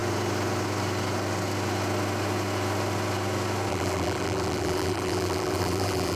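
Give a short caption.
Milling machine running with a steady hum as an 8 mm four-flute end mill plunge-cuts into steel bar stock under the power down feed, flooded with coolant.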